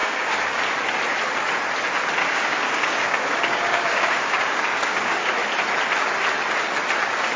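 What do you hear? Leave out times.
Large audience applauding steadily with a dense, even clatter of many hands.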